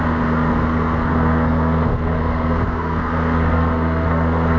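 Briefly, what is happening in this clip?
Fiat Abarth 595's 1.4-litre turbocharged four-cylinder exhaust droning steadily at motorway cruise.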